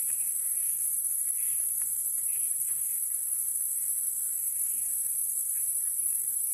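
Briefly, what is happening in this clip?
Insect chorus in the bush: a steady, very high-pitched shrill, with faint scattered chirps beneath it.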